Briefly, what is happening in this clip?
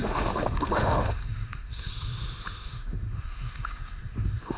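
Lake water sloshing and lapping against a camera held at the surface, over a steady low rumble.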